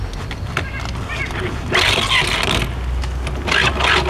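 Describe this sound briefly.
Die-cast Matchbox Hardnoze toy fire truck pushed by hand along an orange plastic track.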